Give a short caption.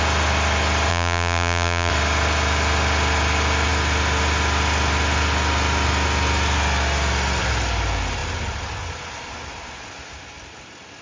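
Ford 7.3 L gasoline V8 held at high revs.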